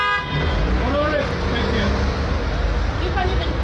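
A short vehicle horn toot, lasting about half a second at the very start, over street traffic rumble.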